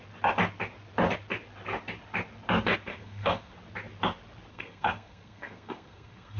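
Tap shoes striking a hard floor in hoofing rhythms: short, sharp taps in uneven clusters, about three to four a second.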